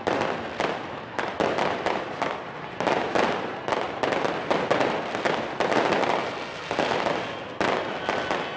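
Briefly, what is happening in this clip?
Aerial fireworks going off in a continuous barrage.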